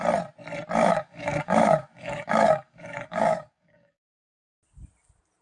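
Leopard sawing call: a loud, rasping series of about ten grunts, two or three a second, that stops about three seconds in.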